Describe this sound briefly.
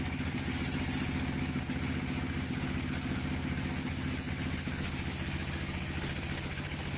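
Sawmill band saw and its drive running steadily with a constant low drone, while a teak slab is fed through the blade.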